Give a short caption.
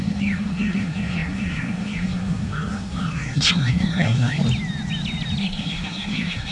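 Small birds chirping faintly, running quick series of short falling notes again and again, over a low steady rumble.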